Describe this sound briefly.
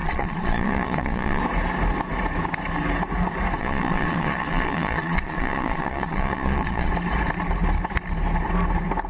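Land Rover V8 engine running hard under load over rough grass, revs rising and falling with the throttle.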